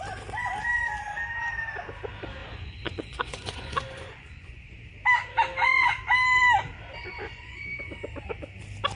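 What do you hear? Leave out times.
Bantam junglefowl rooster crowing a few times, with short clucking calls between the crows.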